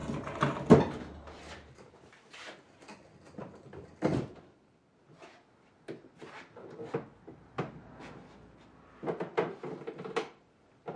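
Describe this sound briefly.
Quarter-sawn oak drop-leaf table being manhandled and turned over: irregular wooden bumps, knocks and scraping against the bench and dolly.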